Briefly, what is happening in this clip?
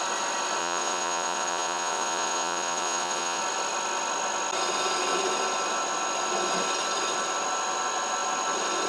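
Milling machine running, its spindle whining steadily with several fixed tones as a carbide end mill faces the welded-over dowel-pin hole on a bellhousing flat.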